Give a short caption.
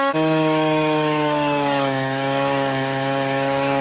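Husqvarna 395XP two-stroke chainsaw ripping a fir log lengthwise on an Alaskan chainsaw mill, running at high revs with its pitch sagging now and then as the chain loads up in the cut.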